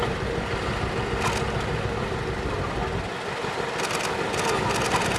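Vintage John Deere two-cylinder tractor engine running at a slow idle, a low uneven chugging that eases briefly about three seconds in.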